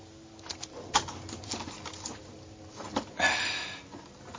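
Camera and gear being handled: scattered clicks and light knocks, with a short rustle about three and a half seconds in, over a low steady hum.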